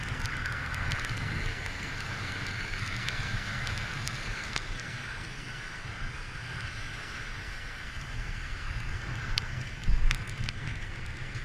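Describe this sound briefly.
Bicycle tyres hissing on rain-soaked pavement, with raindrops ticking against the camera and wind rumbling on the microphone.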